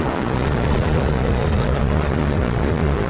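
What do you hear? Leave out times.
Steady low rumble of wind on the microphone and nearby road traffic.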